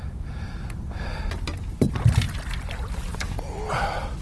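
Two sharp knocks on the bass boat about two seconds in, as the long-handled landing net is grabbed to land a hooked fish. Under them runs a low, steady rumble of wind and water.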